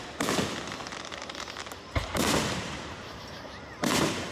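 Aerial firework shells bursting overhead: four loud bangs, one near the start, two in quick succession about halfway through and one near the end. Each trails off in a crackling, echoing decay.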